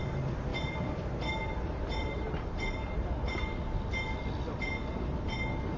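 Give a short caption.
Diesel switcher locomotive moving slowly with its engine humming low.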